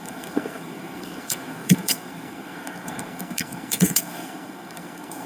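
Computer keyboard keystrokes: about seven sharp, separate key clicks in two short clusters, one around one and a half seconds in and one around four seconds in.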